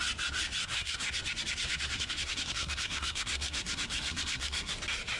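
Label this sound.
scrub brush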